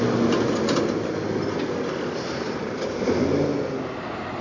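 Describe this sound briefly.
Freightliner Cascadia semi truck with a refrigerated trailer rolling slowly past at low speed.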